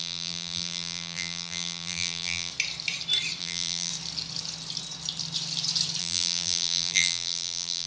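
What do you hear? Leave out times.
Hot oil sizzling in a metal kadhai as ginger-garlic paste is spooned in and stirred with a wooden spatula, with light clicks and scrapes of spoon and spatula on the pan.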